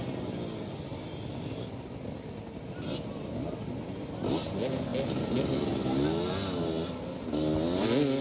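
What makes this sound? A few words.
motorcycle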